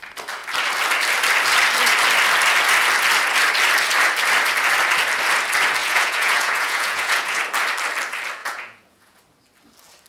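Audience applauding, swelling up within the first second and stopping fairly suddenly about nine seconds in.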